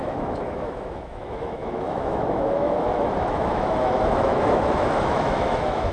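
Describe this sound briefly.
Wind rushing over an action camera's microphone during a tandem paraglider flight, loud and rising and falling in gusts.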